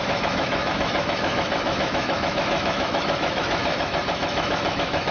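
Stainless-steel dried-chili shredding machine running, its cutter chopping at a fast, even rhythm as it slices dried chilies into thin strands.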